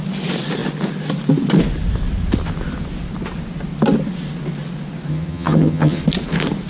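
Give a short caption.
Dry dead branches being broken by hand and underfoot for firewood: a series of sharp cracks and snaps with rustling of dry leaf litter.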